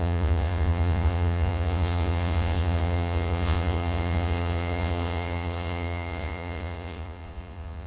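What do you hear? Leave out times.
Freight train rolling slowly past: the CSX GP40-3 and ES40DC diesel locomotives go by with a strong, steady low engine drone. Empty propane tank cars follow.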